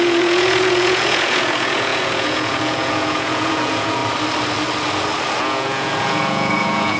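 Motorboat engine running steadily under a constant rush of water and wind, with held tones that shift in pitch every second or two.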